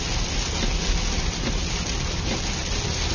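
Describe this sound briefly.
Heavy rain falling on a moving car's roof and windscreen, heard from inside the cabin as a steady dense hiss over a low rumble of tyres on the wet road.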